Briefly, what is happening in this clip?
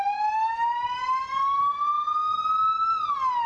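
Vehicle siren sounding a slow wail.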